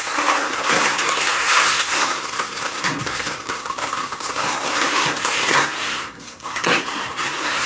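Stiff clear plastic toy packaging crinkling and crackling with many sharp clicks as it is cut and pried open by hand, with a brief lull about six and a half seconds in.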